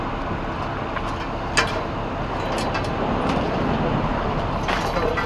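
Steady drone of an idling vehicle engine with a haze of road noise. A sharp clank comes about two seconds in, with a few lighter knocks near the end.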